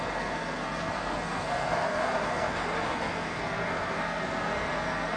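Fire-truck engines running with a steady drone, with a murmur of voices behind.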